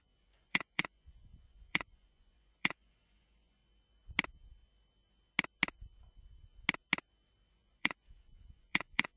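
Computer mouse button clicking: about sixteen sharp, single clicks spread unevenly, several of them in quick pairs.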